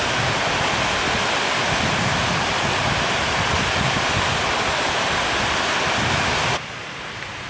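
Small cascading waterfall on a mountain stream, water rushing and splashing steadily. About seven seconds in the sound drops abruptly to a much fainter steady hiss.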